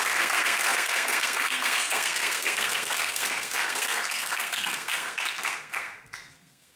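An audience applauding, a dense patter of many hands clapping that dies away about six seconds in.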